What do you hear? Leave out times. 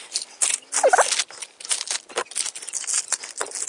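Sped-up handling of small mount hardware and its packaging: quick clicks and plastic and paper crinkling.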